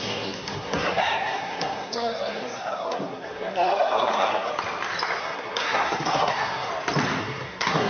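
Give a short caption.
Indoor floorball game: players calling and shouting over repeated sharp clacks of plastic sticks and ball hitting sticks, floor and boards, with the echo of a large sports hall.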